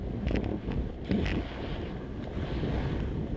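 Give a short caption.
Skis sliding and scraping over packed snow at speed, with wind buffeting a GoPro Hero 3 microphone mounted low by the ski boot. A steady rumble and rough hiss, peppered with frequent sharp clicks and rattles.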